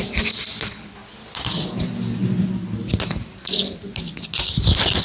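Handling noise from a clip-on lavalier microphone being adjusted on a sweater: close crackling and rustling of cloth rubbing on the mic, with sharp irregular clicks that grow busier and louder in the second half.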